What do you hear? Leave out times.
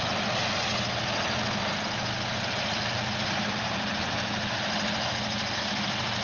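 Several diesel-electric freight locomotives passing close by, their engines running with a steady low rumble. A multi-tone air horn sounds.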